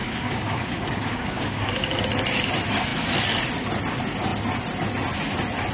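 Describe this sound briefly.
Envelope bag making machine running: a steady mechanical drone with a faint regular ticking from its cycling parts and short bursts of hiss now and then.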